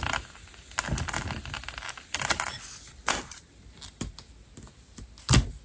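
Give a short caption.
Irregular small clicks and scrapes of HQ Racing R38 plastic propellers being fitted onto brushless motor shafts and their prop nuts run on with a nut driver.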